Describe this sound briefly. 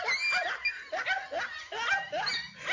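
A person laughing while small dogs bark and yap, many short calls in quick succession.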